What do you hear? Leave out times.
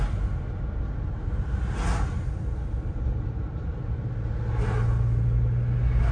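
Steady low engine and road rumble heard inside a moving car's cabin.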